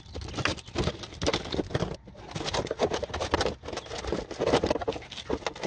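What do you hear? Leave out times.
Irregular clattering, clicking and scraping of objects being handled, with no steady pattern.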